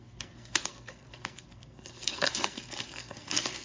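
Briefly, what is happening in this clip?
Plastic shrink-wrap being picked at and torn off a cardboard trading-card box.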